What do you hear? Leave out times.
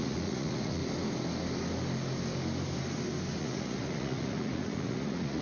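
Several quarter midget race cars with single-cylinder Briggs & Stratton Animal engines buzzing together at racing speed around the track, a loud, steady drone inside a large indoor arena.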